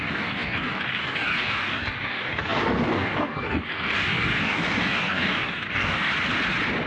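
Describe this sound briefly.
Continuous rumbling noise of tanks on the move, their engines and tracks running and swelling and easing in waves, heard through an old newsreel soundtrack.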